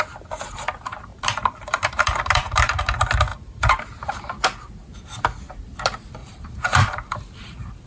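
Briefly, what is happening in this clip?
Hard plastic parts of a vintage Kenner M.A.S.K. Jackhammer toy vehicle being worked by hand: irregular sharp clicks and snaps as its door, roof panel and catches open and close, with soft handling rustle in between.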